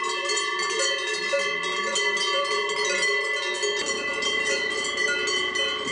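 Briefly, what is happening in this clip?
Many cowbells on a herd of cows walking along a road, clanging irregularly with several bells ringing at different pitches at once.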